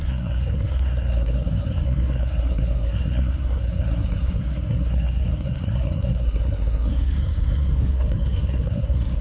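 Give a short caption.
Motorcycle engine running steadily, with a wavering high whine over a deep rumble.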